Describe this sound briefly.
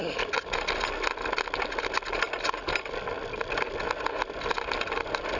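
Diamondback hardtail 29er mountain bike riding over a dirt trail: tyres crunching on dirt and gravel, with frequent sharp rattles and knocks from bumps and wind rumbling on the microphone.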